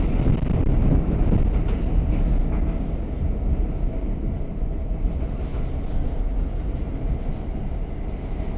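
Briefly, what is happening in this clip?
Inside an R179 subway car running at speed: a loud rumble of wheels on rail with frequent clicks over joints.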